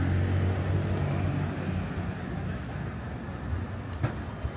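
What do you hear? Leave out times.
Road traffic passing along a street: car engines and tyres.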